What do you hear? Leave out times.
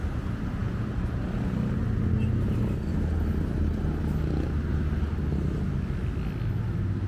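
Street traffic.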